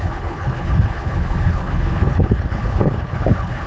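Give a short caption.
Tractor engine running steadily while it powers a homemade HIAB-style crane as the boom is swung and lowered, with a steady high whine over the engine.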